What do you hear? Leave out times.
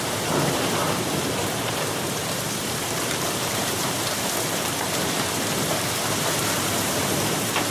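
Steady thunderstorm rain falling on a lawn, pavement and a wet street.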